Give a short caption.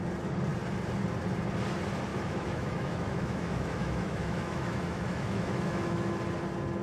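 Twin-tower cement mixing plant running while loading lorries.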